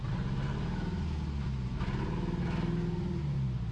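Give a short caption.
Ford Ka's small four-cylinder engine running under load, its revs rising and falling over and over as the car is driven, heard from inside the cabin.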